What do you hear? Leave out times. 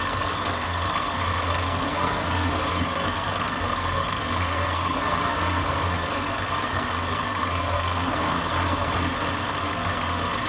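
Mini drum mixer running, its drum turning a batch of mortar.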